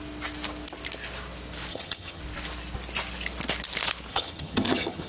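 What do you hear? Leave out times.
Scattered clicks, taps and light rattles of a car's door latch, handle and keys being worked.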